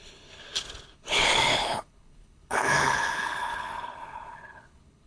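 A man's sharp breath in, then a long sigh out that slowly fades.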